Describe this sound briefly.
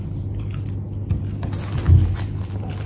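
A person eating KFC fried chicken close to the microphone: chewing and crunching the crispy coating, with short clicks as the food and paper wrappers are handled. A steady low hum runs underneath.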